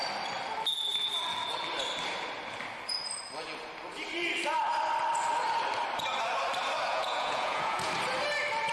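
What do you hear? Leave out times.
Live futsal play in a large echoing sports hall: the ball being kicked and bouncing on the hardwood floor, players' shoes squeaking, and voices calling out across the court.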